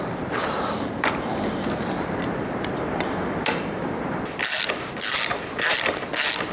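Hand ratchet socket wrench driving a bolt through a metal fence clip into timber: a regular run of ratcheting strokes, about two a second, starting about four and a half seconds in, after a couple of light clicks as the bolt is set in place.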